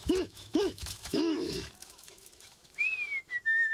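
Four short barking yelps over the first two seconds, each rising and then falling in pitch. About three seconds in, a whistle starts: a clear note that slides down and then holds one steady pitch.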